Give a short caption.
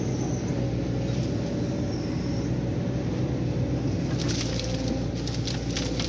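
Excavator's diesel engine running steadily under load while working.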